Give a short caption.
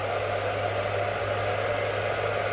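Onboard golf cart battery charger running on mains power with a steady hum and a faint high whine. It has switched on and is charging the 48 V lithium battery.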